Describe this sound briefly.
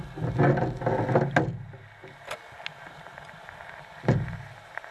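Underwater sound beside a working commercial diver.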